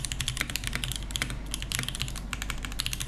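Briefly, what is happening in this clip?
Fast continuous typing on a Geonworks F2-84 mechanical keyboard fitted with lubed Banana Split linear switches on an aluminium plate.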